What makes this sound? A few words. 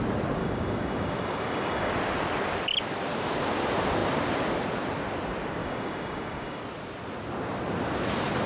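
ocean waves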